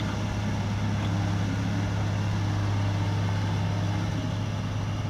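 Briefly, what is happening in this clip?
Caterpillar M318C wheeled excavator's diesel engine running steadily while the machine works its boom and bucket.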